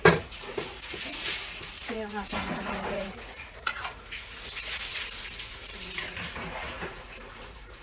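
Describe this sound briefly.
Metal spatula stirring and scraping in a wok, with sharp knocks of metal on the pan scattered throughout, over a steady sizzle of bitter gourd sautéing in oil.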